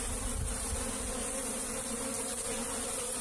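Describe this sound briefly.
Africanized honey bees buzzing steadily as many of them forage for pollen at flowers, a continuous many-voiced hum.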